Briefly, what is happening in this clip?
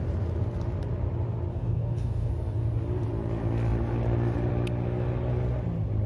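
Engine running steadily with a low hum.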